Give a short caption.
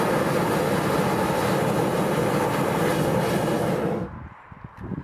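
Hot-air balloon propane burner firing in two long blasts.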